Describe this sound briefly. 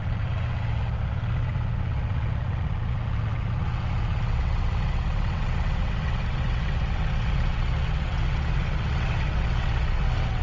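Farm tractor's diesel engine running steadily under load while it tows a laser land leveler, growing slowly louder as it comes closer.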